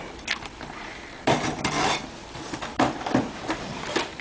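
A cardboard shipping box handled on a table as it is being opened with a utility knife: several sharp knocks and a brief scraping about one and a half seconds in.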